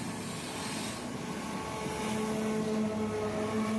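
Engine noise from a backhoe dredger at work on the water, over a steady rush of water and wind. A steady low engine hum comes in about halfway.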